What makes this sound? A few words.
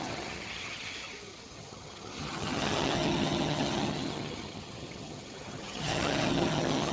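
sea waves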